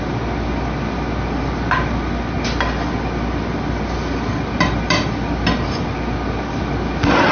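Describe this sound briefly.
Nonstick frying pan and silicone spatula being handled.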